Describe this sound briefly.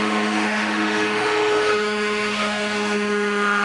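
Ultralight aircraft's engine and propeller running at takeoff power, a steady droning hum that grows a little louder as the plane rolls and lifts off.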